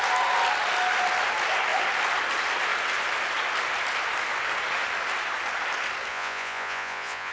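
A large audience applauding, a steady clapping that slowly dies away toward the end.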